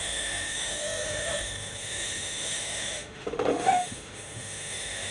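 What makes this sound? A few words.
electric motor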